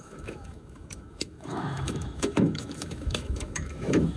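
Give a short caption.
Handling noise from unhooking a carp with pliers in an aluminium boat: scattered small metallic clicks and knocks.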